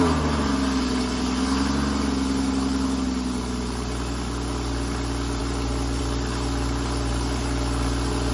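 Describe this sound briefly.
2013 Porsche Boxster's flat-six engine cold-starting: a brief crank.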